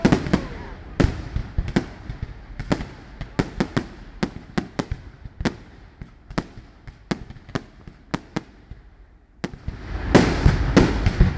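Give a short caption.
Fireworks display: a rapid run of sharp bangs and crackling from aerial shells and comets.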